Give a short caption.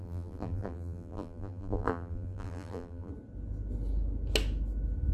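Scattered clicks and knocks of a metal plier-type nail puller and a shoe being handled and set down on a wooden workbench.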